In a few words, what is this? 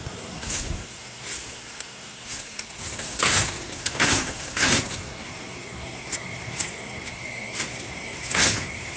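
charcoal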